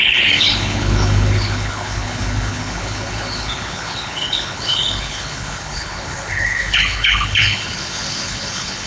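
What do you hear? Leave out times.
Wild songbirds singing and calling.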